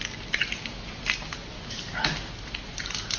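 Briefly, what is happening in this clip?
Boiled crayfish shells crackling and clicking as they are twisted apart and peeled by hand, in many small irregular snaps.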